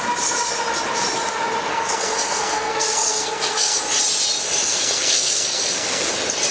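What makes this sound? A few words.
freight train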